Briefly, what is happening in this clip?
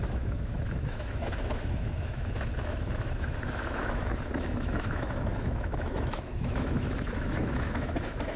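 Wind rushing over the microphone, with the tyres and frame of a mountain bike clattering over rough, rocky trail on a fast descent.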